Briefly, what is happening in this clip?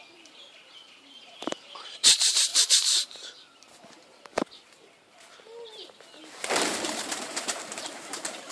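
Pigeons' wings flapping in rapid bursts.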